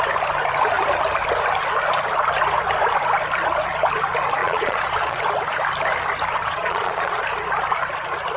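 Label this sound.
stream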